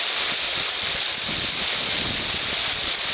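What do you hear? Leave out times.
Fast stream water rushing and spilling over a water-filled flood barrier, a steady hiss of flowing water.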